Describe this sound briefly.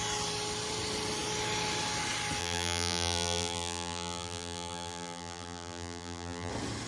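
Cordless drill spinning a flexible dryer-vent brush rod inside the lint-clogged duct, a steady whir with the rod rattling in the pipe.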